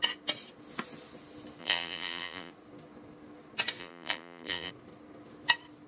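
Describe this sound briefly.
Cookware and utensils clinking: a pot lid and metal utensils knock against a stainless steel pot and a ceramic plate in scattered sharp clinks.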